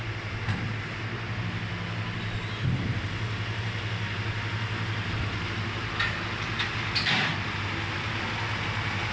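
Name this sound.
garbage truck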